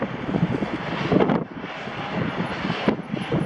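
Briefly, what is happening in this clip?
Container freight train rolling through the station: a steady rumble of wagons, mixed with strong wind gusting against the microphone.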